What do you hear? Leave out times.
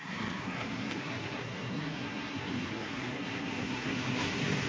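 Steady city street traffic: motor vehicle engines running and passing.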